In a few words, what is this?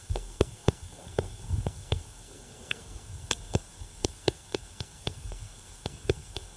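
microphone handling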